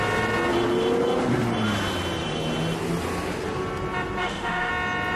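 Street traffic with vehicle horns honking about three times, each held for a second or so, over the steady noise of passing vehicles, one of whose engines rises and falls in pitch early on.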